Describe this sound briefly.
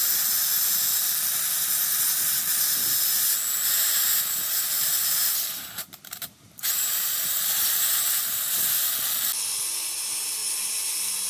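A few light clicks and rattles of handling metal parts.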